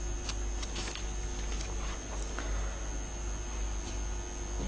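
Steady low mains hum and room tone, with a few faint clicks as sheets of paper are handled.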